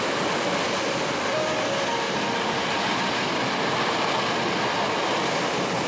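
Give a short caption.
Hankyu Railway electric train running past a station platform close by.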